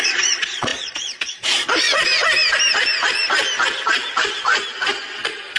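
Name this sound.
goose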